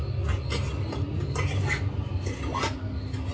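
Metal utensil clinking and scraping against a stainless steel cooking pot, a handful of separate clinks, over a steady low hum.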